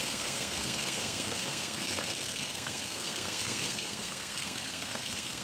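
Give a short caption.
Heavy rain pouring down in a steady, loud hiss full of drop patter.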